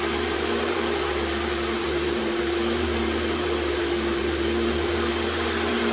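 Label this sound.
vacuum cleaner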